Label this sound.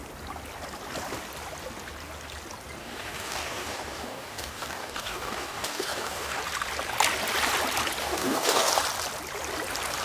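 sea waves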